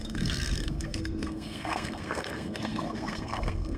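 Water splashing and trickling in short irregular bursts as a hooked crappie is played to the surface, over a faint steady low hum.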